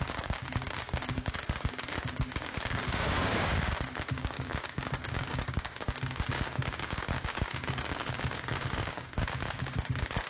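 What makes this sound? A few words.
firecracker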